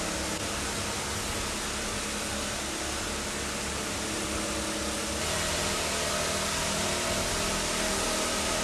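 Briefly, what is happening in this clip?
An engine running steadily.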